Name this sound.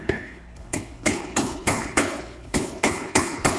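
hammer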